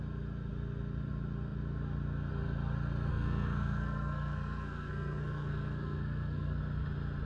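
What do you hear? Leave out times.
Bob-Cat XRZ 52-inch zero-turn mower's Kawasaki FX691V V-twin engine running steadily as the mower is driven about, swelling and fading a little in loudness.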